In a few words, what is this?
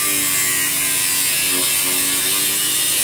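machine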